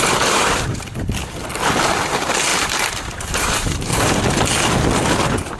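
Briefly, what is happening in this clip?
Nordica skis scraping and carving over packed snow through a series of turns.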